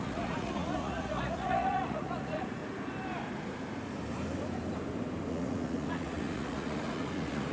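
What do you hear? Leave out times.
Several voices shouting and calling out across an outdoor soccer pitch, players yelling to one another during a match.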